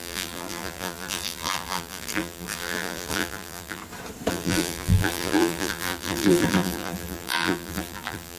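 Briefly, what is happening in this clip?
Irregular clicks, taps and light knocks of hands handling a refrigerator's plastic water inlet valve, its tubing and its metal mounting bracket.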